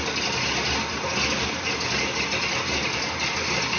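Chevrolet 350 V8 (bored .060 over, RV towing cam, Quadrajet carburetor) idling steadily with a fast, even ticking. It is warmed up but runs rough on old fuel that the owner believes is half water from bad ethanol gas.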